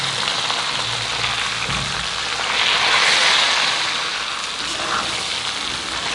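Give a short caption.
Whole chicken shallow-frying in hot oil in an aluminium wok with shallots and curry leaves.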